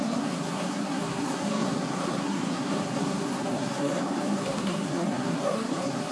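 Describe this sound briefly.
Zero-turn riding mower engine running steadily while the mower drives along pavement, a constant drone that holds the same pitch throughout.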